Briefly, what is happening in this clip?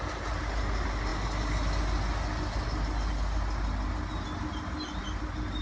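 V/Line Sprinter diesel railcar pulling out along a station platform.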